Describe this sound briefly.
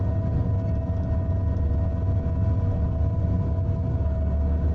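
Tigercat logging machine's diesel engine running steadily, heard from inside the cab: a deep, even rumble with a constant whine over it.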